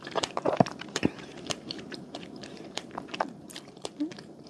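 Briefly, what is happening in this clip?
A person biting into a strawberry mochi, a soft rice-cake skin around a whole strawberry, and chewing it close to the microphone.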